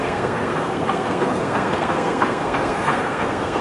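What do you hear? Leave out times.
Steady outdoor background noise, an even wash with a few faint ticks scattered through it.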